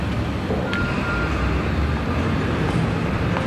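Steady low background rumble of a busy restaurant's room tone, with a faint click about half a second in.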